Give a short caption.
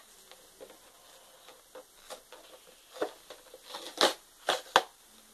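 Plastic and cardboard amiibo packaging being torn and pried open by hand.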